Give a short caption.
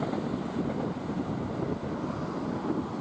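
JR West commuter electric train moving slowly along depot tracks: a steady rumble of wheels and running gear on the rails.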